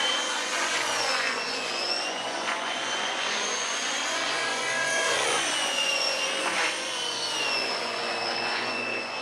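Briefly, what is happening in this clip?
Electric-converted Thunder Tiger Raptor 90 radio-control helicopter flying aerobatics overhead: a high motor and gear whine that rises and falls in pitch, over rotor-blade noise that swells and fades as it manoeuvres.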